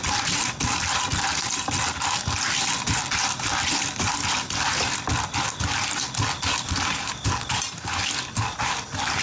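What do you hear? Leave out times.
Popcorn kernels being stirred with a silicone spatula in hot oil in a nonstick pan: a steady, dense run of small clicks and crackles. The kernels are heating but not yet popping.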